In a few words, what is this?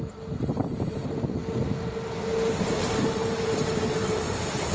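freight train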